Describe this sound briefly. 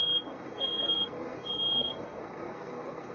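Smoke alarm going off, sounding repeating groups of three high beeps with a pause between each group: the evacuation pattern that signals it has detected smoke from the fire in the room.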